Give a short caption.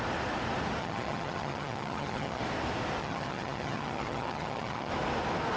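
Steady outdoor background noise.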